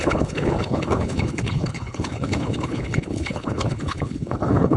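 A hooked fish splashing and thrashing at the water's surface as it is played on a hand line, with irregular sharp slaps and splashes.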